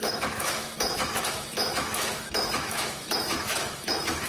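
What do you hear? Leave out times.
Automatic ultrasonic elastic-band welding machine running at full speed, about 78 pieces a minute.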